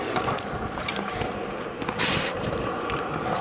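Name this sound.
scooter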